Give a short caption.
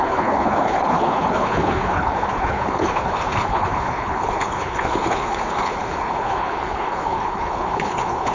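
Knocks and clatters of gear against a small fishing boat over a steady rushing background noise.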